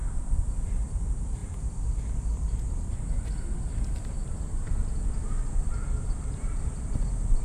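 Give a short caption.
Outdoor park ambience.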